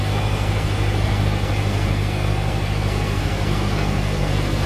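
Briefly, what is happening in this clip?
Cessna 172's piston engine and propeller droning steadily, heard inside the cabin.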